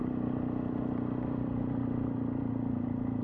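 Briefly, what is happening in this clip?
Motorcycle engine running steadily on the move, heard from the rider's camera.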